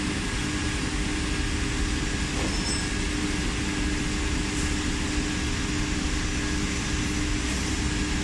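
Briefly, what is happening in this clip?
Steady hum of a tape spooling machine's drive, with a steady mid-pitched tone, as its traverse slowly moves the tape guide to the direction-change position.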